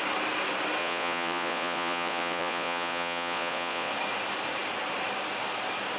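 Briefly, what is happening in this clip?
Sanriku Railway diesel railcar running steadily while standing at the platform: an even engine hum and blower hiss, with no change in pitch.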